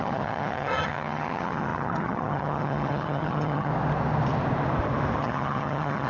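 Road traffic passing on a highway bridge, with a short car horn toot about half a second in. A vehicle's engine rumble builds in the second half as it passes close by.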